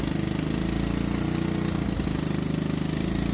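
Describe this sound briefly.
Portable petrol generator's engine running steadily under electrical load.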